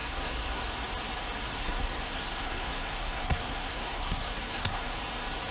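Computer mouse clicking, four short clicks spaced irregularly, over a faint steady low hum.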